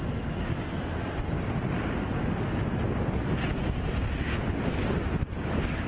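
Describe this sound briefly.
Wind rushing over the microphone of a cyclist's camera, with car traffic around.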